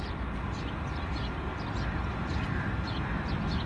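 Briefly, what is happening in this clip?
Birds chirping and calling over a steady low rumble.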